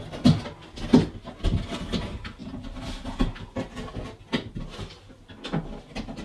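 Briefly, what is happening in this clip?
Scattered scraping and clicking of a utility knife cutting loose chunks out of a masonite hollow-core door's skin around a small hole.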